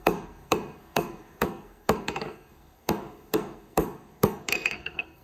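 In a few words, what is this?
blacksmith hammer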